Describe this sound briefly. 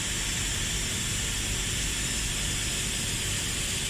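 Steady mechanical hum and hiss of factory machinery, with a constant low drone and no press blows or other impacts.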